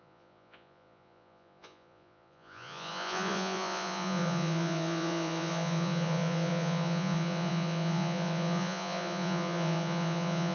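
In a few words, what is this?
orbital sander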